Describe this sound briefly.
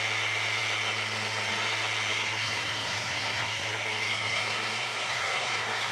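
Festool Rotex sander running steadily, its spinning pad sanding old paint off a wooden post.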